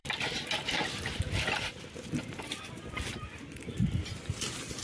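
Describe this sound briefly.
Dry leaves and straw burning in a clay wood stove, crackling and rustling.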